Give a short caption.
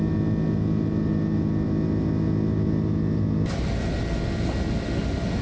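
Airbus A330-300 jet engines during the climb after takeoff, heard inside the cabin: a steady drone with a deep hum made of several fixed tones.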